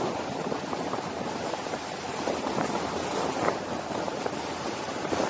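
Wind rushing over the camera microphone during a fast descent: a steady rough hiss with a couple of faint brief crackles.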